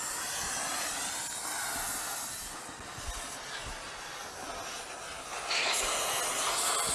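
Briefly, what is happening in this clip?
Lug wrench straining against seized, rusted wheel studs on a 1957 Ford truck wheel, which will not break loose.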